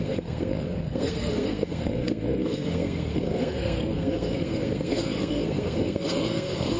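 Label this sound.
motorcycle engine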